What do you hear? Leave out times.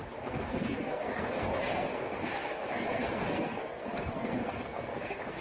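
Express train running with its wheels clattering on the rails.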